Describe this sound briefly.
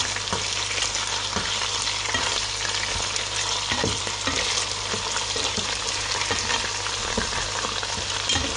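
Raw chicken pieces and sliced onions frying in hot oil in a pan.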